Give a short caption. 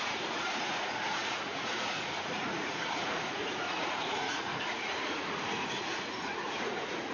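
Covered hopper wagons of a freight train rolling past, their steel wheels clattering steadily over the rail joints with metallic wheel squeal.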